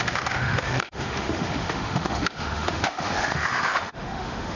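Skateboard on concrete: wheels rolling and the board knocking sharply against the ground after a bailed kickflip. The sound cuts out briefly a few times.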